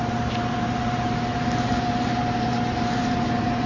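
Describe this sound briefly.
Steady mechanical hum with a constant pitch.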